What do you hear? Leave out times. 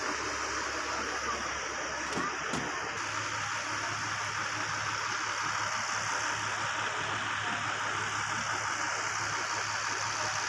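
Steady rushing of moving air.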